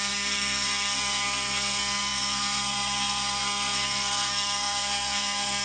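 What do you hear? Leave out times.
Century Predator Gasser RC helicopter's small two-stroke gasoline engine and rotor running.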